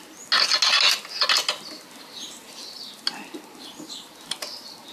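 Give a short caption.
A hex key clinking and scraping in bolt heads and washers as bolts are screwed into a motorcycle's metal tail-light mounting plate.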